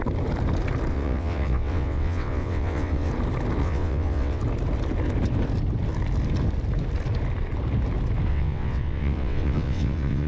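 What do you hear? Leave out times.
Wind buffeting the microphone of a handlebar-mounted action camera on a mountain-bike descent, mixed with the rumble of tyres on a dirt and gravel track. Now and then there is a brief click or knock as the bike goes over bumps.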